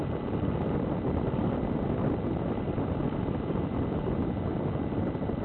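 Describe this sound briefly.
A model aeroplane's motor and propeller running steadily in flight, mixed with wind rush, heard close up from a camera mounted on the airframe, with a thin high whine held throughout.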